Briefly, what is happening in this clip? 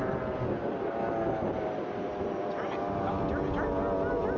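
High-revving outboard engine of a tunnel-hull race boat running at speed, its pitch falling and rising several times as it passes and turns.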